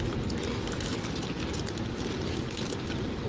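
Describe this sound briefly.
A moving Amtrak Silver Meteor passenger train heard from inside the coach: a steady rumble with scattered clicks.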